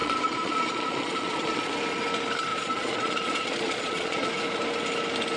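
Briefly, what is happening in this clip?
Tractor engine running steadily under load, driving a GROWI three-point PTO slurry mixer through its spinning PTO shaft while the mixer churns a slurry pit.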